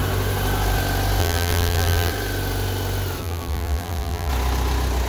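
BMW K100 RS's inline-four engine idling on choke just after starting, with the exhaust header freshly welded; the idle note steps down a little about two seconds in. The owner judges it to sound right, with no odd noise.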